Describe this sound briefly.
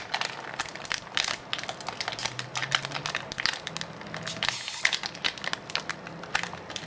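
Foil booster-pack wrapper of Pokémon trading cards crinkling and crackling in the fingers as it is worked open by hand, with dense sharp crackles throughout.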